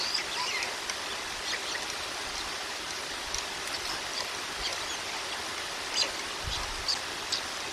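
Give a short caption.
Steady hiss of heavy rain.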